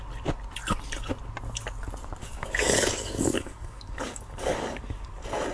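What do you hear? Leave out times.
Slushy ice from a frozen water bottle being bitten and chewed: close, irregular crunching and crackling.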